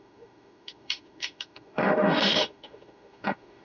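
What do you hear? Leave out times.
Handling noise: a few sharp clicks.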